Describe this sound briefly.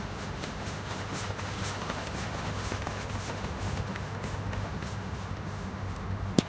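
Running footsteps of trainers on a concrete path, quick repeated strides passing close.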